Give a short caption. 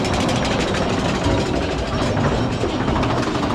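Big Thunder Mountain Railroad mine train roller coaster running along its track: a steady rumble with a fast rattle from the cars' wheels on the rails and the couplings.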